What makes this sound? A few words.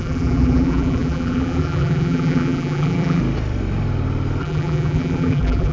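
motorcycle engine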